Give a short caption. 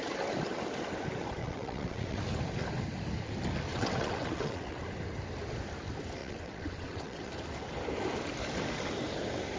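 Small sea waves washing over a concrete seawall and breakwater rocks, with wind rumbling on the microphone.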